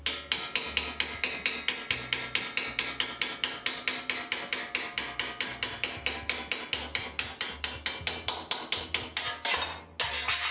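Rapid, steady hammer blows on a cold chisel, about five a second, shearing thin 22-gauge sheet steel along the top of a bench vise jaw. The blows stop about a second before the end.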